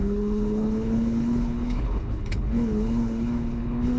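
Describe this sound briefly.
Drift car's engine held at high revs, its pitch rising and falling repeatedly as the throttle is worked.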